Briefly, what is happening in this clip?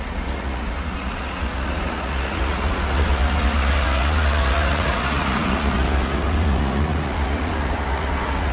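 City street traffic: a steady rumble of car engines and tyre noise as cars drive through a busy intersection. It swells each time a single car passes close by.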